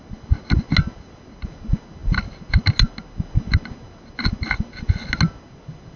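Irregular sharp clicks and knocks in three short clusters, each with the same brief metallic ring: handling noise on the air rifle and its scope as the rifle is shifted and re-aimed.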